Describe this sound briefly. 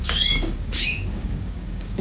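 Canaries chirping.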